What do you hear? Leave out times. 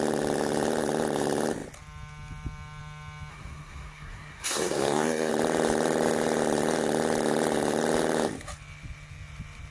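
Cison L4 model engine, a water-cooled four-stroke inline four-cylinder gasoline engine, running and being revved.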